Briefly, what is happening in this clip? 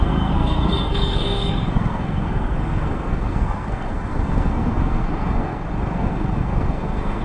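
Motorcycle engine running steadily as the bike rides along a busy street, heard from the rider's seat with a steady rush of air and traffic around it.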